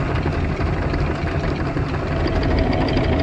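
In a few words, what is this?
anchor windlass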